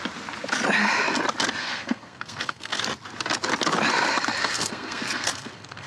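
Large plastic shopping bag rustling and crinkling as it is handled, in bursts about half a second in and again around three and a half seconds in, with scattered crackles between.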